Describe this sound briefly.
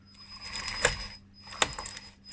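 RC bulldozer model's 3D-printed plastic track chains clattering over the sprockets, driven by electric motors with a steady high whine. The tracks run in short stop-start spurts.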